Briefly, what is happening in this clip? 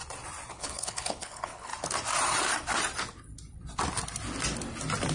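Cardboard box and plastic packaging of a phone charger handled by hand: scattered clicks and taps.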